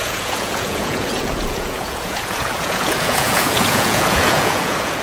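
Ocean surf: a steady rush of waves and water noise that swells to its loudest about three and a half seconds in, then eases off.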